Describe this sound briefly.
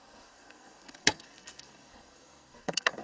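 Scattered metallic clicks and knocks from an antique Frister & Rossmann hand-crank sewing machine being handled, its parts and wooden base touched and moved.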